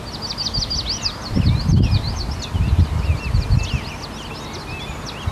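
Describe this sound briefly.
Songbirds chirping and trilling all through, over a steady outdoor hiss, with bouts of low rumbling.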